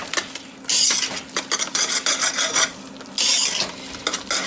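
Wire whisk beating thick mashed potatoes in a metal saucepan: repeated swishing strokes, with the whisk's wires clicking and scraping against the sides of the pot.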